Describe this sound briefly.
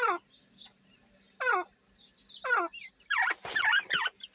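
Grey francolins calling.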